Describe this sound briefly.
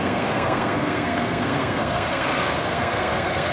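Loud, steady jet airliner noise from Frontier Airbus A320-family aircraft: a continuous rush with a faint steady whine over it.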